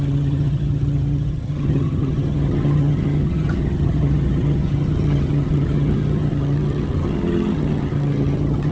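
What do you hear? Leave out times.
Polaris RZR side-by-side's engine running under load on a rocky trail, its pitch rising and falling again and again as the throttle is worked, heard from the driver's seat.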